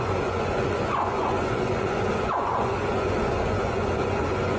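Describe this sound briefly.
Water gushing from a hose into a shallow enclosure, splashing steadily over a rock and the tank floor, with short falling squeaks several times.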